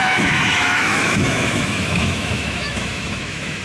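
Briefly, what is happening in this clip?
Wind buffeting the microphone over traffic noise on a waterlogged road.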